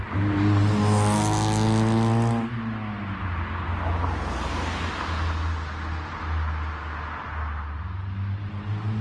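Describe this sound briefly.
Acura TSX with a Yonaka catback exhaust and PLM header accelerating past several times, its exhaust note rising and falling with each pass over a steady low drone.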